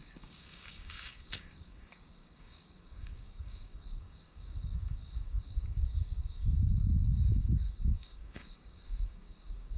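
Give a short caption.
Insects calling.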